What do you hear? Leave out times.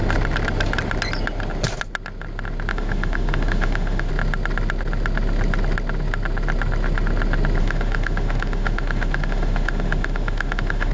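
Truck diesel engine idling steadily, a low even hum with a fast regular pulse, heard from inside the cab.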